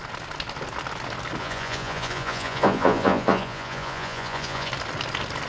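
Steady hiss of rain falling, with a quick run of four sharp thumps a little past halfway.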